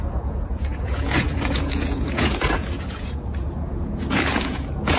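Plastic bag of soil crinkling and rustling as soil is tipped out slowly, with a few sharp crackles.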